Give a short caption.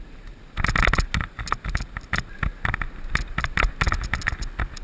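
Mountain bike ridden over rough, stony ground.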